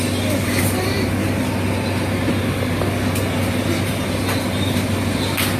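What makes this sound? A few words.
hum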